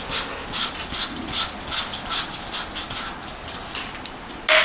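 Plastic handle being screwed onto the hand-pump shaft of an oil extractor: faint rubbing and light ticking of plastic parts turning against each other. About four and a half seconds in come two sharp plastic clicks, a third of a second apart, the loudest sounds here.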